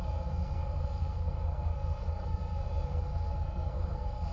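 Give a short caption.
Engine of a small catamaran cruiser running steadily under way: a constant low drone with a steady higher whine over it.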